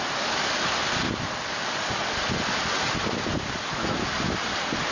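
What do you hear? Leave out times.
Strong cyclone wind gusting through the tree's foliage, a rush of noise that swells and eases, with wind buffeting the microphone in several low thumps.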